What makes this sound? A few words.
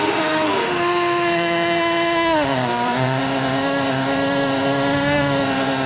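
chainsaw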